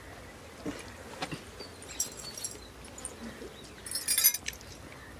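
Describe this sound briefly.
A dog chewing and crunching a crispy corn fritter (pakodi).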